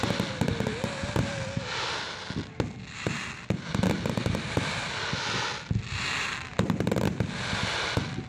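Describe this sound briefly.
Aerial fireworks shells bursting many times in quick succession, bangs overlapping with dense crackling, without a break.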